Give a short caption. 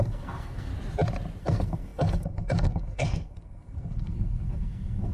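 Hammer tapping a setting tool to drive a new detent sleeve into the fifth-gear bore of a ZF five-speed transmission case.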